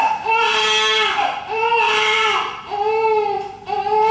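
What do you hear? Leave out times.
A baby crying.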